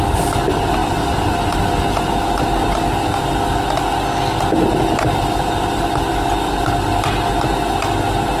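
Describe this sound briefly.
Panasonic electric dry iron being worked over cloth on a wooden table: irregular sharp clicks and taps as it is set down, shifted and knocked.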